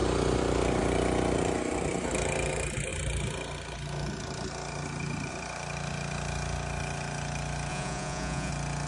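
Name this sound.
pressure washer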